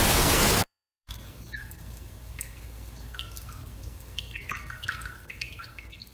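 Loud steady static hiss that cuts off suddenly about half a second in. After a short silence, water drips plink into water: scattered short falling plinks, thicker near the end, over a faint low hum.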